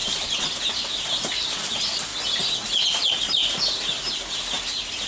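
Day-old chicks peeping in a box: scattered short, high cheeps, each sliding down in pitch, with a louder cluster of them about two and a half seconds in.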